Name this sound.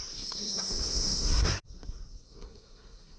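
insects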